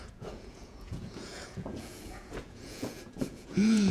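Footsteps on a stone floor with scattered light knocks and rustling as someone walks through a doorway into a church. A voice starts right at the end.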